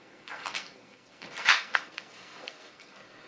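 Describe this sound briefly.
Hands and a rag handling a wet cast-iron Bridgeport rotary-table housing on a towel, heard as a string of short irregular rubbing and scuffing noises.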